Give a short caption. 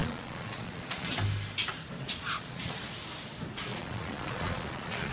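Automatic high-frequency PVC welding machine running: a steady mechanical din with many sharp clacks and several short bursts of hissing air.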